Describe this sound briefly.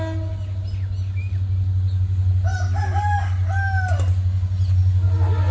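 The horn of an approaching diesel locomotive holds a steady chord.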